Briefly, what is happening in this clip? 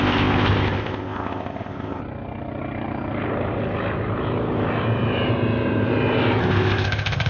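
Radial-engine propeller aircraft, among them the T-28B Trojan with its Wright R-1820 nine-cylinder radial, heard in a string of cut-together clips.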